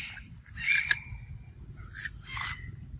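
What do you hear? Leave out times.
A macaque biting into a raw cucumber and chewing it.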